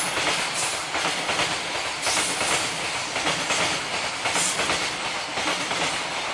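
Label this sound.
freight train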